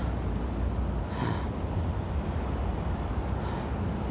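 Steady low rumble of wind on the microphone and tyres rolling on asphalt as a mountain bike is ridden along the road, with a brief rush of noise about one and a half seconds in.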